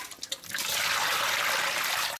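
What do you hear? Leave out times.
A knife scraping the charred skin of a fire-grilled cow leg in an aluminium bowl.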